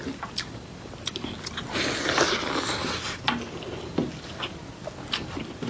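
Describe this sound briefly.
Close-miked eating sounds: wet chewing and lip smacks with many sharp clicks and crunchy bites.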